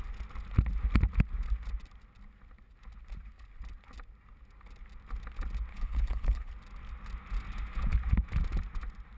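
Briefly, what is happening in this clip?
Specialized Demo 8 I downhill mountain bike ridden fast down a wet, muddy trail: wind rumbling on the microphone, with the bike's rattle and many sharp knocks over rough ground.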